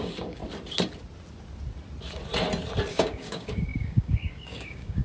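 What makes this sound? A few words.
Dutch oven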